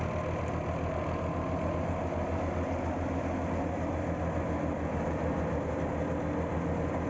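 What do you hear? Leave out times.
An old Fiat 480 tractor's diesel engine runs steadily under load, turning a wheat thresher through a PTO shaft. A steady whine from the running thresher sits over the engine.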